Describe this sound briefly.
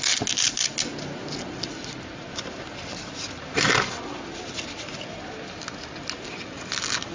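Handling noise from a toy morpher: its orange wrist strap crinkles and its plastic body clicks as the strap is worked into place.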